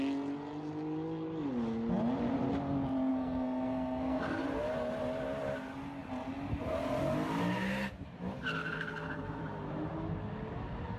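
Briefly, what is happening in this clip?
Car engines revving and accelerating past one after another.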